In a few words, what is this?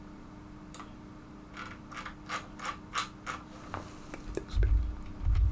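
computer mouse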